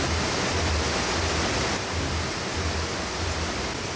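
Steady rush of running water, with soft low thuds recurring at a fairly even pace underneath.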